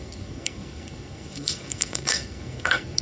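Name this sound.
lip balm tube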